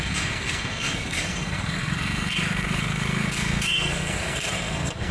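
Scattered light clicks and taps of a plastic oil filter cap being handled and screwed into its housing, with one sharp click about four and a half seconds in. A steady low mechanical hum runs underneath.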